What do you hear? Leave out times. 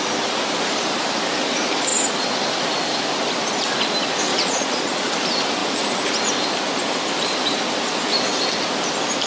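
Steady outdoor background noise, with short high bird chirps scattered throughout and a few sharp clicks.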